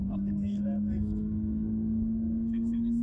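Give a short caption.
Toyota Corolla T Sport's 1.8-litre 2ZZ-GE four-cylinder, heard from inside the cabin, revving hard through the gears. The note climbs, drops sharply at each of three upshifts, and after the last one falls steadily as the car eases off. The run pulls the engine up into its VVTL-i high-lift cam range.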